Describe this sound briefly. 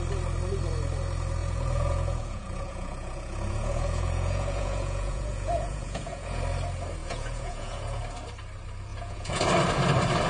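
JCB 3DX backhoe loader's diesel engine running and changing speed as it works the front loader bucket.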